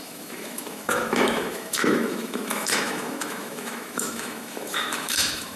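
Close-miked eating of chicken wings: biting and chewing, a string of sharp crunches and clicks roughly a second apart, starting about half a second in.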